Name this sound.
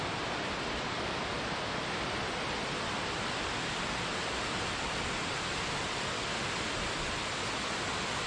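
waterfall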